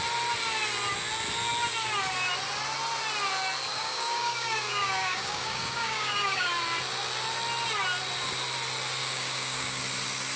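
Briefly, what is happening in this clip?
Electric angle grinder with a sanding disc running steadily as it sands a hardwood jackfruit door.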